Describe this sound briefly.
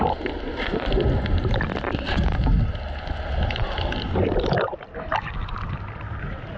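Muffled sloshing and gurgling water heard through a waterproof action camera as it moves in and out of the sea while snorkeling, with splashes knocking against the camera.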